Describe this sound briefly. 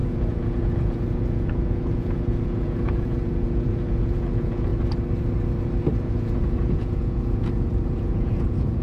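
A small engine running steadily at a constant speed, with a few faint ticks and clicks over it.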